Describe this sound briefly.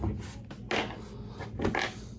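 Small plastic clicks and rubbing as an action figure's hands are pried off their wrist joints. A few sharp snaps stand out.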